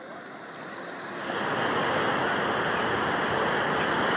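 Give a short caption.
A rider's splashdown into a waterslide's run-out pool.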